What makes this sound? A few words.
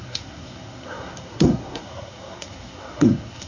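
lacrosse stick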